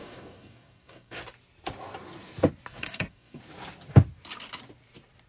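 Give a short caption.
Hands handling craft supplies on a cutting mat: a series of sharp knocks and taps as items are picked up and set down, with short scraping and rustling between them.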